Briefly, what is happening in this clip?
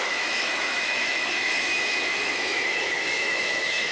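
Jet engines running on a carrier flight deck.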